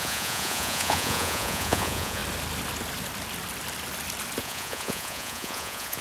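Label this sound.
stream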